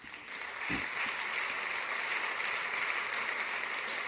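Audience applauding, the clapping swelling in over the first second and then holding steady. A low thump sounds about a second in.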